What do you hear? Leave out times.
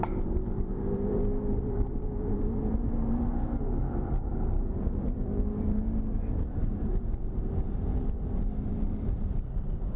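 Inside the cabin of a McLaren 12C at speed.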